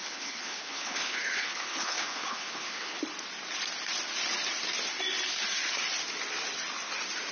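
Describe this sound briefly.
Irregular rustling and crackling of dry roots and soil as a palm's root ball is handled and set into a plastic pot, over a steady hiss.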